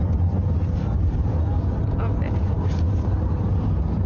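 Steady low rumble of a car heard from inside the cabin, engine and road noise running evenly throughout.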